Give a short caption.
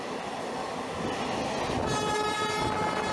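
WAP7 electric locomotive's horn blaring as it passes at speed.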